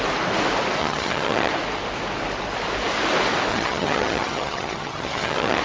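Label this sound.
ocean waves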